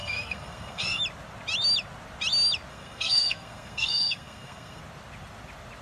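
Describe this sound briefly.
Red-shouldered hawk calling.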